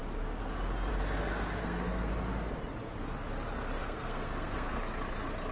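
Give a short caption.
A city bus driving past close by and pulling away.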